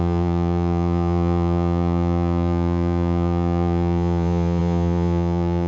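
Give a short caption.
Cessna 172's piston engine and propeller running steadily, a constant loud drone with no change in pitch.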